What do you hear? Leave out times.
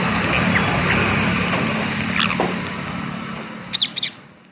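Scattered short chirps from a feeding flock of rose-ringed parakeets over a steady background rush.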